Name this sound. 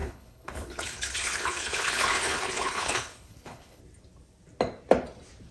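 pouring water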